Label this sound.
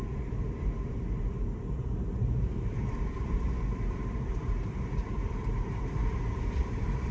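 car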